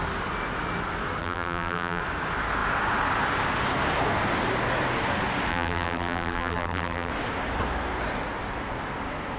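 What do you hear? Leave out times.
Road traffic on a city street: a steady wash of car engines and tyres.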